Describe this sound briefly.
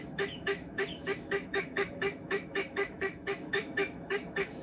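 Guineafowl cackling.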